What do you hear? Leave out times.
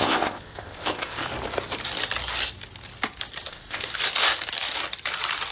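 Brown paper gift wrapping being torn open and crumpled by hand, in several bursts of rustling with sharp crinkles.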